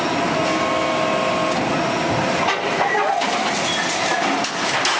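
Large hydraulic guillotine shear running: a loud, steady mechanical noise with some steady tones in the first couple of seconds and a run of sharp knocks in the second half.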